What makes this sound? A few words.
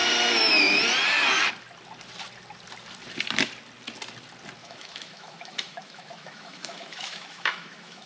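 chainsaw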